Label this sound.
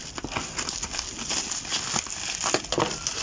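bubble wrap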